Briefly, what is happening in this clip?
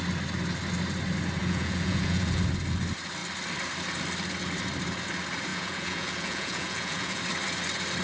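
Kubota DC-105X combine harvester's diesel engine running steadily as it cuts rice.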